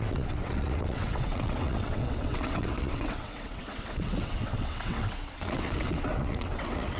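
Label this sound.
mountain bike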